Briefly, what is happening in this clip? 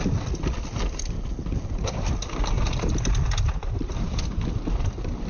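Downhill mountain bike ridden fast down a dirt forest trail: tyres crunching over dirt and roots and the bike clattering over bumps, over a steady low rumble of wind on the helmet camera's microphone.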